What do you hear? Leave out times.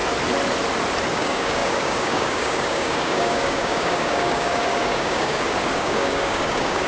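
Shallow river water running steadily over a gravel riffle, an even rushing hiss. Faint brief tones come through now and then.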